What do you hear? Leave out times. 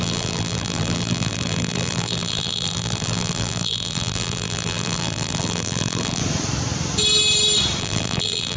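Steady road traffic noise.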